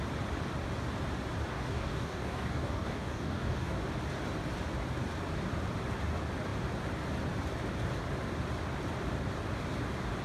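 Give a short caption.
Steady, loud din of a recycling sorting plant's machinery: conveyor belts and sorting equipment running continuously as mixed paper and plastics are carried along the line.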